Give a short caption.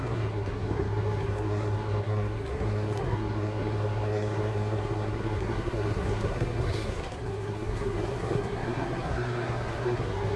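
New Flyer D60LFR articulated diesel bus (Cummins ISL9 engine, Allison B500R automatic transmission) heard from inside while driving: a steady engine hum under a drivetrain whine that rises and falls with speed.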